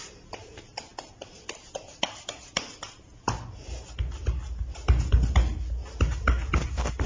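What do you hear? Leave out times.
Hands rubbing oil over a plastic cutting board.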